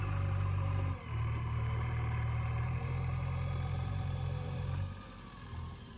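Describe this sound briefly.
Diesel engine of a JCB 3DX backhoe loader running under work.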